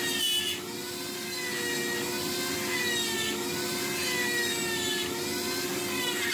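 Dremel rotary tool on a flex shaft running at speed while a small carving bit cuts grooves into wood: a steady high whine whose pitch wavers up and down as the bit bites and is eased off.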